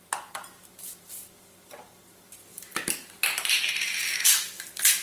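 A few light clicks and knocks as small containers are handled and set down, then a hand-twisted salt grinder grinding salt over the bowl in rhythmic scraping strokes, about two a second, starting near the end.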